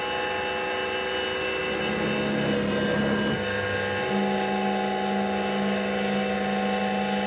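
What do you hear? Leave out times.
Grizzly G8689Z CNC mini mill's spindle running while a pointed cutter machines an aluminium plate: a steady whine with many fixed tones, joined by a lower hum that comes and goes several times as the axes move.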